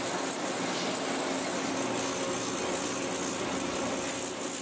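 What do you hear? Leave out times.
Rotary power buffer grinding the rubber of a giant earthmover tire, a steady rasping abrasion as the damaged area is buffed and taper-skived for a repair.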